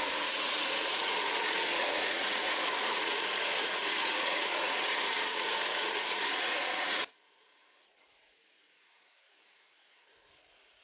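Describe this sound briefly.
Atlas 40-volt cordless hedge trimmer running at full speed, its electric motor and reciprocating blades making a steady, even buzz with a thin high whine.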